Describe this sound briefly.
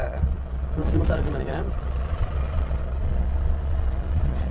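Cab of a Maruti Suzuki Super Carry mini truck on the move: its 793 cc two-cylinder turbo-diesel engine running with a steady low rumble under road noise.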